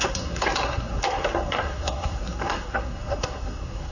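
Irregular small clicks and taps as the oil sensor's wiring connector and its mounting clip on the oil pan are worked and pried loose with a clip removal tool. A steady low hum runs underneath.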